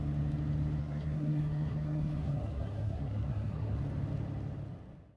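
Car driving: a steady engine and road drone with a low hum. It fades in the last second and cuts off abruptly near the end.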